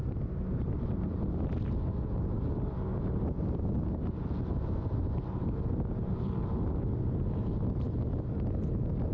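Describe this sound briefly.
Wind buffeting a camera mounted on a side-by-side UTV driving fast over sand dunes, loud and steady, with the vehicle's engine running underneath.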